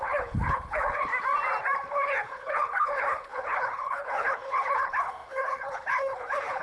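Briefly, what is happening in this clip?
A pack of hunting dogs baying and yelping on the trail of wild boar, many voices overlapping without a break.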